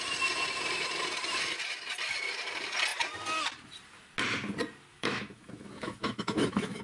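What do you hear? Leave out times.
Drill press boring through a clamped metal plate.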